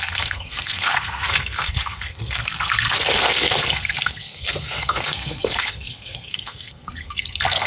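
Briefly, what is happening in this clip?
Water being handled during food preparation: sloshing, trickling and dripping, with many short knocks.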